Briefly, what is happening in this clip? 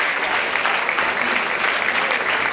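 Large audience applauding steadily: many hands clapping at once in a dense, even patter that neither builds nor fades.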